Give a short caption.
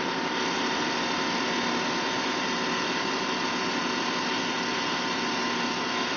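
Bridge saw running and cutting into a slab of nano crystallized white glass: loud, steady machine noise with several held tones that does not let up.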